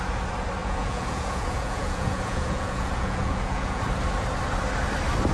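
Ford F-450 dually pickup driving on the road, heard from inside the cab: a steady low engine drone with tyre and road noise.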